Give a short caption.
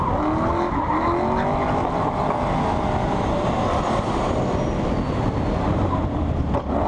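Car engines revving up and falling back again and again under a steady rumble of wind on the microphone.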